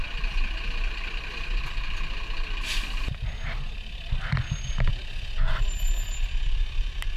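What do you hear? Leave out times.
Emergency vehicles driving slowly past: a steady low engine and road rumble.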